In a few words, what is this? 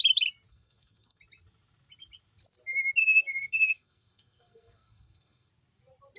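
flycatcher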